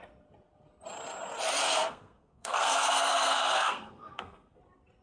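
Cordless drill driving a wood screw into a wooden block in two runs: a short one that builds up, then a longer, louder one about two and a half seconds in. Faint handling clicks come before and after.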